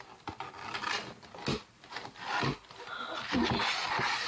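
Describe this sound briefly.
A cardboard toy box with a plastic window being handled and opened by hand: scattered taps and clicks.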